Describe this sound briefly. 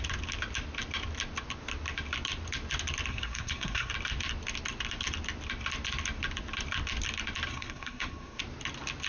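Mechanical keyboard built with a mix of clicky, tactile and linear switches, a different switch on every key, typed on rapidly and continuously: a dense stream of key clacks and clicks.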